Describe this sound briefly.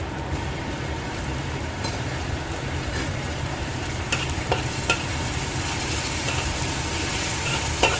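Sauce sizzling as it fries in a wok, stirred with a metal spatula.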